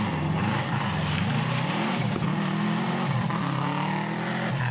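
Subaru Impreza rally car's flat-four engine revving hard through a corner, its pitch climbing and dropping with throttle and gear changes.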